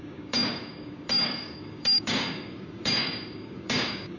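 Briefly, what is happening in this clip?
Hand hammer striking red-hot O1 steel on an anvil to flatten it.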